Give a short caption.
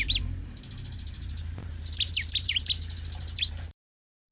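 Bar-winged prinia (ciblek) singing.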